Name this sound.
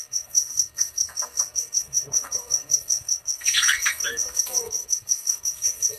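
cricket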